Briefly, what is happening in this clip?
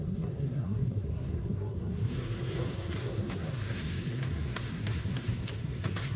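Chopped chicken sizzling on a steel flat-top griddle.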